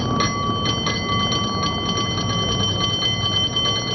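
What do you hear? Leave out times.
San Francisco cable car bell rung by hand in fast, rhythmic contest patterns, a bright ringing tone sustained between the strikes.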